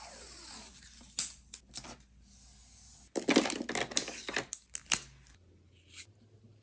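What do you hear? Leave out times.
Plastic alcohol markers being handled.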